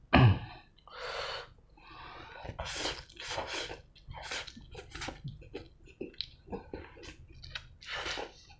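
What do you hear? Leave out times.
A person slurping and chewing instant ramen noodles, a long run of short wet slurps and chews.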